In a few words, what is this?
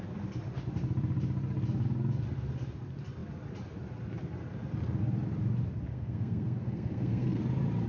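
motor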